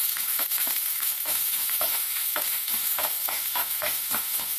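Hot coconut oil sizzling in a nonstick frying pan while a spatula stirs coconut slivers, garlic, ginger and curry leaves, with quick repeated scraping strokes against the pan.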